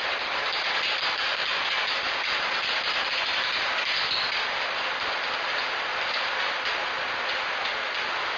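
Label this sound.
dog claws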